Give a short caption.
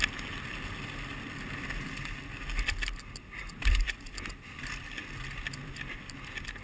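Mountain bike riding fast down a dirt and loose-stone downhill trail: a steady tyre rumble and chassis rattle over the rough ground, broken by frequent knocks.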